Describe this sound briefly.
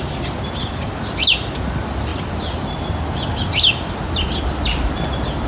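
Wild birds calling outdoors.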